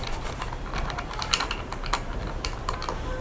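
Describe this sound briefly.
Irregular small clicks and taps of an open-end spanner working the bolt of an LED auxiliary light's mounting bracket on a motorcycle, with parts knocking as the light is handled.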